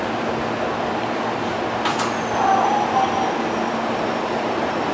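Steady hum and whir of a stopped JR E353 series electric train's onboard equipment at a platform. About two seconds in there is one sharp click, followed by a brief faint tone.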